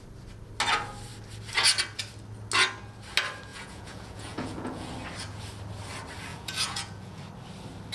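Paper towel gripped in metal tongs rubbed across the hot metal griddle top, spreading seasoning in a series of short scraping strokes, with a softer, steadier wipe in the middle.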